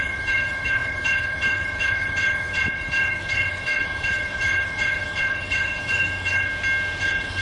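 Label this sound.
train horn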